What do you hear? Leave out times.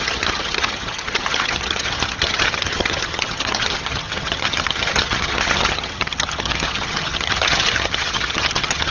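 Steady rain falling: a dense, even patter of drops.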